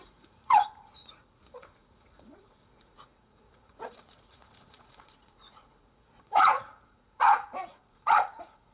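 Kelpie-mix dog barking at the spray of a lawn sprinkler: one sharp bark about half a second in, then three barks in quick succession near the end.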